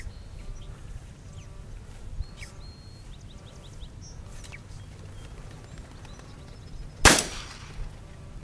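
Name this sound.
shotgun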